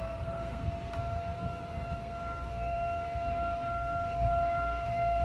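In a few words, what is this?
fire siren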